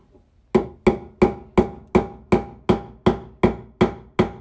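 Ball-peen hammer striking a roll pin punch to crimp a copper lug onto a zero-gauge battery cable held in a vise: one blow, then a steady run of about a dozen blows, roughly three a second, each with a short metallic ring.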